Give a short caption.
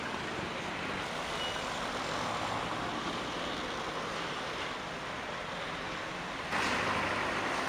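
Road traffic around a roundabout: cars and vans passing.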